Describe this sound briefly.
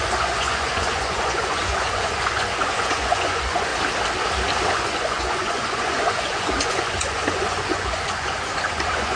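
Stream water running steadily.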